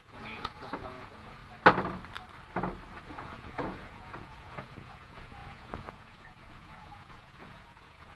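A few sharp knocks and clicks, the loudest about one and a half seconds in and smaller ones about a second apart after it, over faint steady background noise.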